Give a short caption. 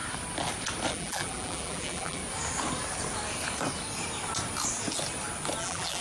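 A child eating salted cucumber slices: faint, irregular crunches and lip smacks while picking slices from a steel bowl.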